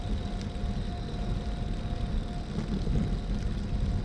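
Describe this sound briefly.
City street ambience recorded while walking: a steady low rumble of traffic and the street, with a faint steady high whine and a few light clicks.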